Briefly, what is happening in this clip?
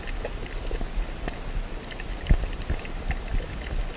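Muffled underwater ambience picked up by a camera held underwater: a steady low rumble with scattered faint clicks and crackles.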